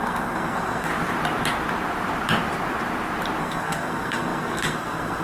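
Small irregular clicks of a hook working rubber bands on a plastic rubber band loom, the bands pushed down and looped over the pegs; the two loudest clicks come about two and four and a half seconds in, over a faint steady hiss.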